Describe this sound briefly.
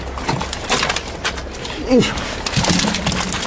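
Live carp being tipped out of a net trap and flopping and slapping on wet boards. It comes through as a run of irregular wet slaps and knocks, with water splashing and dripping.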